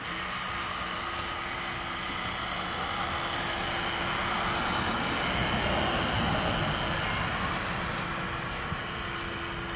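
Radio-controlled model boat's electric motor running steadily: a constant low hum over a steady rushing noise.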